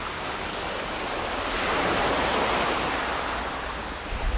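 Ocean surf washing on a beach, a steady rushing that swells and then eases off. A few brief low thumps come near the end.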